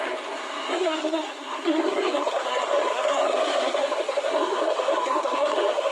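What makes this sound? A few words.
backhoe loader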